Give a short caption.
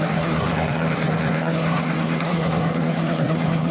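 Homemade sawmill running steadily: a constant machine hum over a fast, even low throb.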